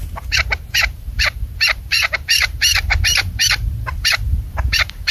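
Chukar partridge calling: a long, even run of short clucking notes, about three or four a second.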